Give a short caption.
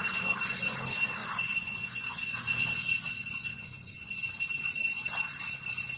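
Insects buzzing steadily in several high-pitched tones.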